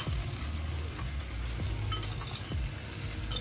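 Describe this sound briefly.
Sauce sizzling in a wok while a metal spatula stirs it, with a few sharp clicks of the spatula against the pan.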